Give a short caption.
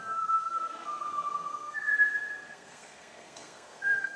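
A person whistling a tune: two phrases of held notes, each starting high and stepping downward, with a short pause between them.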